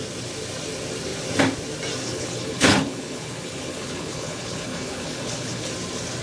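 Steady rushing background noise of a commercial kitchen, its extraction hood and gas burners running, broken by two short clatters, one just under one and a half seconds in and a louder one about two and a half seconds in.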